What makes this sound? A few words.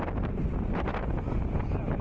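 wind noise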